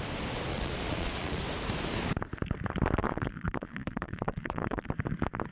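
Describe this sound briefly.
Waterfall pouring into a rock pool at close range, a dense steady rush, with water splashing straight onto the camera. The rush turns muffled several times.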